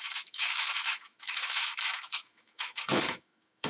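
3x3 speedcube being turned very fast, in quick runs of clicking rattle. Near the end come two heavier thumps, the louder about three seconds in, as the cube is put down and the timer is stopped.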